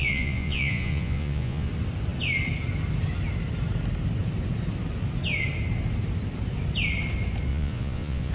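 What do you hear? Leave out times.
A bird calling again and again: about a dozen short calls, each sliding down in pitch, some in quick pairs, over a steady low background rumble.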